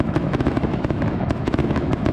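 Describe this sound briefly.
Aerial fireworks display: a dense, continuous run of bangs and crackles over a heavy low rumble, with no break.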